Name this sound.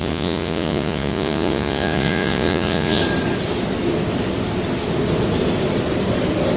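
bird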